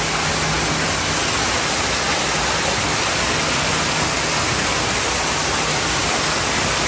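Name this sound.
background noise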